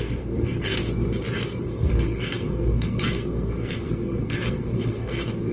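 Stitch marker hanging from crochet work knocking faintly on the worktop as the piece is moved, a few soft, irregularly spaced ticks.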